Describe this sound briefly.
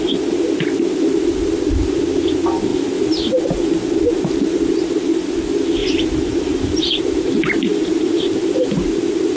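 Greater sage-grouse males displaying on a lek: a steady low cooing chorus with irregular low pops, and scattered short high chirps.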